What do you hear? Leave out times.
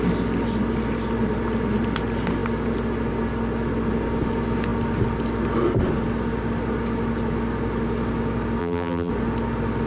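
A steady mechanical hum with a fixed pitch. Over it come a few knocks and thuds from sneakers stepping in a plastic tub smeared with raw egg.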